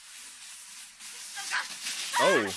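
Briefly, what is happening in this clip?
Steady hiss of a plastic sled sliding on a snowy trail.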